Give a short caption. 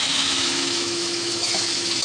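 Pork belly and red curry paste frying in a stainless steel wok.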